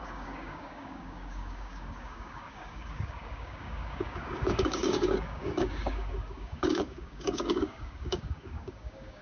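Engine oil dipstick being handled: pulled up through its metal guide tube and wiped on a cloth rag, giving a cluster of short clicks, taps and scrapes around the middle, over a low rumble.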